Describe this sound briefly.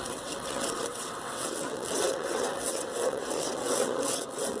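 A halved onion scrubbed back and forth across hot grill grates to clean them.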